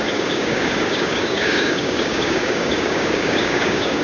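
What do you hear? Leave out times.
Steady rush of river rapids, slowly growing louder, with faint, quickly repeated high chirps over it.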